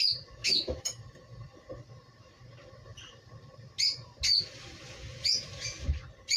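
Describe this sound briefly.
A small bird chirping: short high chirps in quick runs of several at a time, with short pauses between runs, over a faint low steady hum.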